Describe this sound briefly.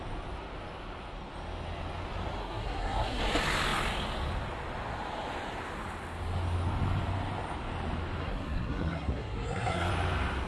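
Road traffic on a busy street: a steady low engine rumble, with about five cars and heavier vehicles passing in turn, each one swelling and fading.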